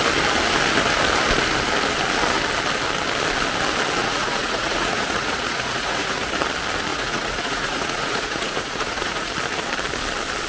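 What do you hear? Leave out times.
Heavy rain hissing and pattering on wet tarmac and pavement, a dense steady downpour.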